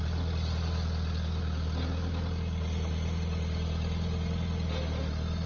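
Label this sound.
diesel engine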